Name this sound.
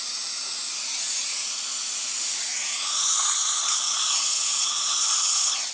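dental suction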